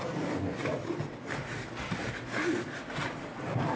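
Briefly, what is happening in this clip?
Hands rubbing and sliding over a cardboard box as its lid is worked open.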